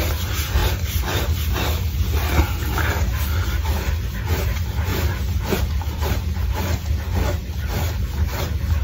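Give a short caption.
A brush drawn again and again through a Keeshond's thick coat, a faint, steady run of short rubbing strokes.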